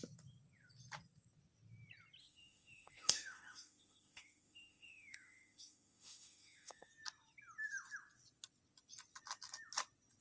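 Birds chirping repeatedly in short, downward-sliding calls, with sharp clicks and snaps from sticks being handled, the loudest about three seconds in. A steady high-pitched insect drone runs underneath.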